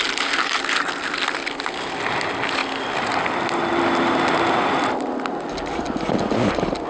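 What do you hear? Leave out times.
Long breaths blown into a birch-bark tinder bundle holding a smouldering chaga ember, to coax it into flame, with crackling of the dry bark in the hands.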